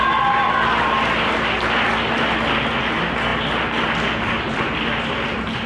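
Audience applauding steadily, the clapping slowly dying away.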